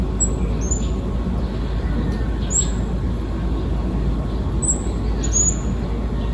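Guaiabero, a small Philippine parrot, giving a handful of short, very high, thin chirps, some in quick pairs, over steady low background noise.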